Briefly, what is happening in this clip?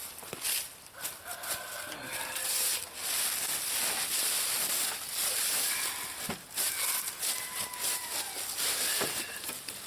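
Wooden pallets and boards being handled and shifted, giving repeated irregular knocks and clatter of wood on wood.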